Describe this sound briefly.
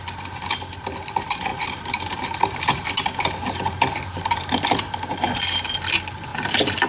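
Long bolts of a crankcase splitting tool being unscrewed by hand from an aluminium motorcycle crankcase half: a run of irregular light metallic clicks and scrapes.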